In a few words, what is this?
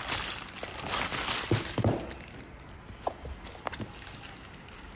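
bubble wrap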